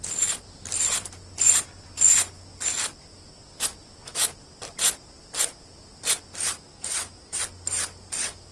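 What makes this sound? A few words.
wire brush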